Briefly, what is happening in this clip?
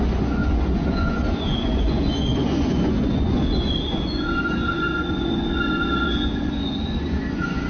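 An R46 subway train pulling into the station.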